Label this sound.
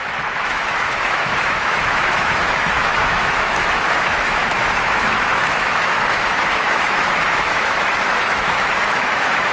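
audience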